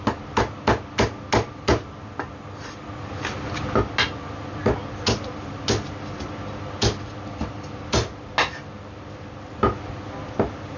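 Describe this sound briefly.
Heavy Chinese cleaver chopping roast chicken and char siu on a thick round wooden chopping block. It makes sharp, irregular chops, some single and some in quick runs of several.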